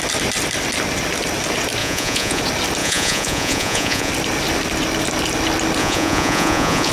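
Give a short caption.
Young flying fox chewing a piece of apple, working the juice out of the pulp: small wet clicks and smacks that come in scattered clusters.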